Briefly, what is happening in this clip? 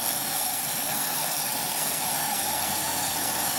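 Comp Air 7SLX's turbine engine running steadily with its Avia V510 propeller turning: a loud, even rush of propeller and engine noise with a high, steady turbine whine over it.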